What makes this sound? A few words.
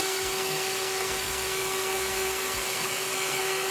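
electric drill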